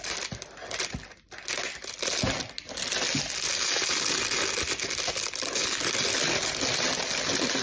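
Cellophane treat bag crinkling as it is handled and twisted shut, with sharp crackles at first, then continuous loud crinkling from about two and a half seconds in.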